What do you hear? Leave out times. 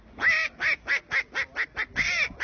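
A man imitating animal calls with his voice, one after another.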